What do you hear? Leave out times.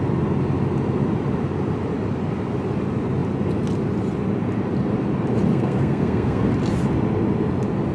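Diesel engine of an HGV container truck running at a steady cruise, with road noise, heard from inside the cab.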